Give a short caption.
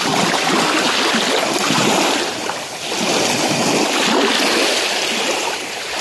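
Small waves washing onto a sandy beach.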